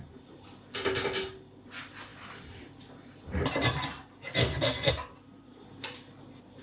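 Food being grated by hand on a metal box grater, in a few short rasping scrapes with pauses between.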